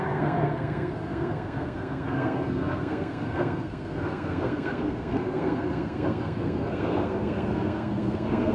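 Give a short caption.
Boeing 737-800 airliner with twin CFM56-7B turbofans passing overhead on its departure climb: a steady, wavering rumble of jet noise at a fairly even level.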